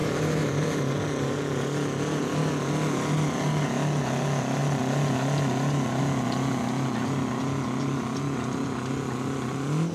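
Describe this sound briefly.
Mini rod pulling tractor's engine running hard under load as it drags a pulling sled, its pitch holding steady while the sound slowly fades.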